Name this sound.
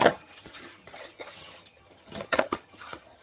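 cardboard box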